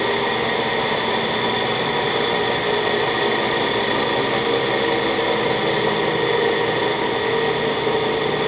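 Antique ESCO synchronous electric motor running steadily at constant speed, a hum with several steady high tones over rough noise from its old, worn bearings, which need replacing.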